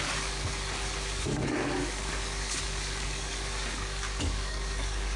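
Breaded cheese sticks frying in a pan of oil: a light, steady crackling sizzle, with a short louder noise about one and a half seconds in.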